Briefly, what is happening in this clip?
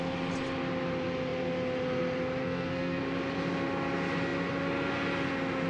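Farm machinery running steadily: a continuous droning hum whose pitch wavers slightly, over a constant rush of noise.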